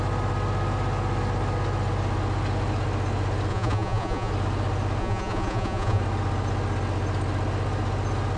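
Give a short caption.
Tractor diesel engine running at a steady speed, a constant deep drone that does not change.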